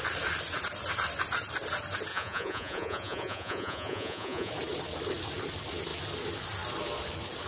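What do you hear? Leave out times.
High-pressure water jet spraying onto a soaked rug: a steady hiss and splatter of spray as the jet sweeps across the pile.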